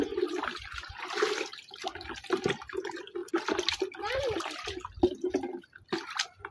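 Water sloshing and splashing in a plastic bucket as dishes and cutlery are washed by hand, in uneven bursts.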